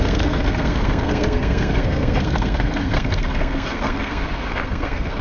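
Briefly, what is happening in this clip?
Wind rushing over the microphone and tyre noise on hard-packed dirt as a Specialized Levo electric mountain bike rolls along singletrack, a steady drone throughout.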